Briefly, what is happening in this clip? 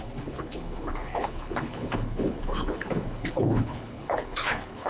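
Indistinct chatter of several voices across a meeting room, mixed with scattered knocks and clicks of people shifting chairs and handling things on the table.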